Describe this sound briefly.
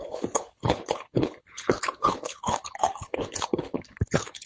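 Frozen shaved ice coated in matcha powder being bitten and chewed: dense runs of crisp crunching, broken by a few short pauses.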